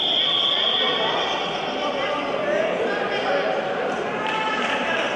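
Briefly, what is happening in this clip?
Loud shouting voices of coaches and spectators echoing in a large sports hall during a wrestling bout.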